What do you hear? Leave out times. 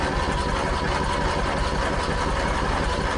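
Electric starter cranking a Briggs & Stratton 20HP Intek Plus engine on choke in a fast, even rhythm, without catching. The carburetor is probably still dry and waiting for fuel to reach it.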